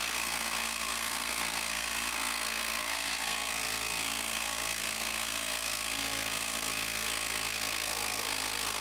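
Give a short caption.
Hilti SID 2-A 12-volt impact driver hammering steadily under heavy load as it turns a large TimberLOK timber screw out of a wooden log. The rapid impacts run as one even, unbroken rattle, the sign of a tough fastener.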